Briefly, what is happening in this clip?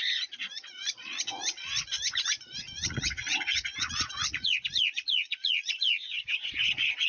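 Caged Chinese hwamei singing.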